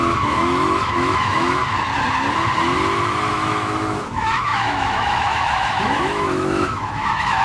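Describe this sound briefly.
V8-swapped BMW E28 drifting: the V8 revs rise and fall again and again under hard throttle, over a continuous squeal of sliding rear tyres. The sound drops off briefly a few times when the throttle is lifted.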